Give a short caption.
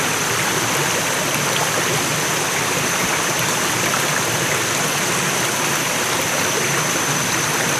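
Forest stream running over rocks.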